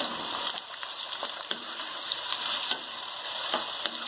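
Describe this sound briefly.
Sliced onions sizzling in hot oil in a metal kadhai, being browned.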